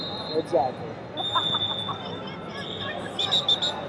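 Wrestling arena ambience with scattered shouts and calls from coaches and spectators, and steady high whistle tones carrying from across the hall. About three and a half seconds in comes a quick run of short whistle blasts: the referee stopping the action.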